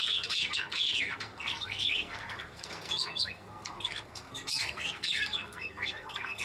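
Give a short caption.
Pet budgerigars chirping and chattering with quick high calls, mixed with short bursts of wing flapping.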